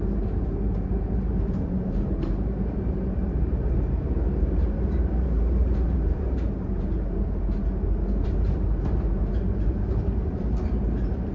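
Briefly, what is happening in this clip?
Scania K280UD double-decker bus's five-cylinder diesel engine running, heard from inside the lower deck.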